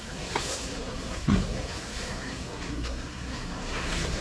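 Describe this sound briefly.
Market ambience: faint voices of people talking in the background.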